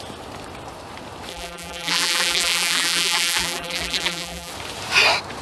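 Rustling, crackling noise over a steady hiss: a loud swell about one and a half seconds in lasting about a second and a half, then a shorter rustle about four and a half seconds in.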